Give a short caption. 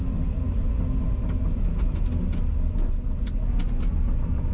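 Volvo EC220 excavator's diesel engine running steadily while the machine travels.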